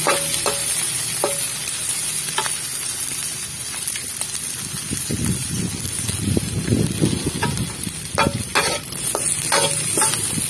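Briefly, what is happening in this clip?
Chopped shallots and chilies sizzling in a metal wok while a metal spatula stirs them, scraping and tapping against the pan.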